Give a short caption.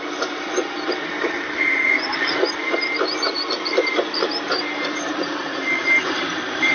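Radio-controlled tracked loader, a model of a Liebherr LR 634, driving and turning. Its electric drive gives a wavering, squealing whine that rises and falls with speed.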